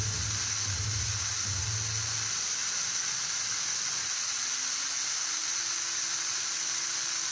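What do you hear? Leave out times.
A CNC mill's high-speed spindle is running and a 6 mm two-flute carbide end mill is cutting an aluminium plate.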